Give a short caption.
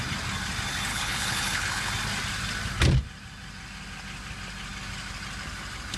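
2005 Ford F-250 Super Duty's 6.0-litre Power Stroke V8 turbo diesel idling.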